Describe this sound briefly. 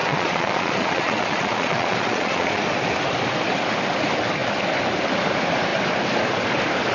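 River water rushing and splashing over rocks in shallow rapids, a steady loud rush.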